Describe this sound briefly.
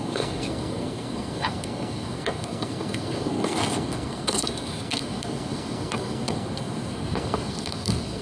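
Plasti Dip rubber coating being picked and peeled off a car emblem by hand, heard as scattered small clicks and ticks.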